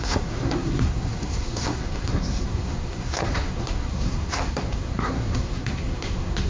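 Tarot cards being dealt one at a time onto a cloth-covered table: faint, scattered soft taps and card snaps, the clearest about three and a half seconds in.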